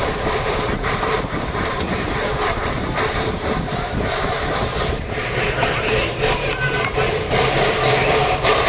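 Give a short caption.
Narrow-gauge train running along the track, its wagons' wheels rumbling and clattering steadily on the rails.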